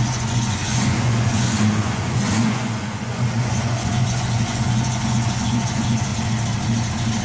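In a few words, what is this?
car engine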